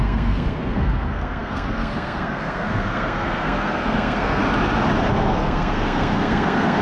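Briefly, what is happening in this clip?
Road traffic.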